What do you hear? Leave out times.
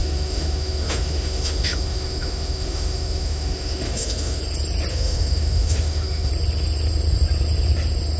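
Forest ambience: a steady high insect drone in two pitches over a low rumble.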